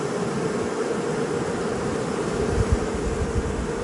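Honeybee colony giving a strong, steady hum at the hive entrance as the bees fan their wings to ventilate the hive and evaporate water from fresh nectar. The strength of the hum reflects the day's nectar intake, judged here at about 5 kilos.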